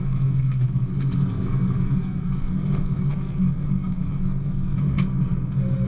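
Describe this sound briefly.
Rally car engine running at low, fairly steady revs, heard from inside the stripped, roll-caged cabin while the car drives slowly. A few sharp clicks sound over the drone.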